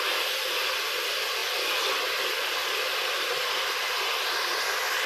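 Chicken pieces, tomatoes and green chillies frying in oil in a karahi: a steady, even sizzle that cuts off suddenly near the end.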